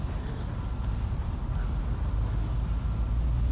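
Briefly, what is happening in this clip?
Golf iron striking a ball off fairway turf: a short rising swish of the downswing.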